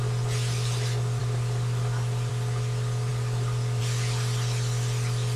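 Steady low electrical hum with light hiss from the recording setup, with no speech; a faint click near the end.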